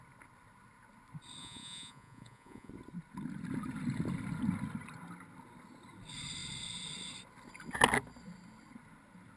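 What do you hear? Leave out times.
Scuba diver breathing through a regulator: a short hiss on each inhale.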